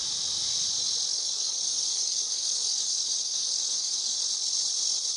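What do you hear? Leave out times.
A cicada singing a shrill, buzzing call.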